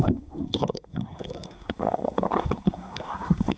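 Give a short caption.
Water sloshing and rumbling as heard underwater around a swimming snorkeler, with irregular knocks.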